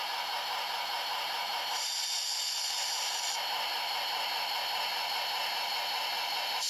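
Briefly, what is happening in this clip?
Sound decoder of an OO gauge model of a Northern Ireland Railways class 111 diesel locomotive, played through the model's small speaker.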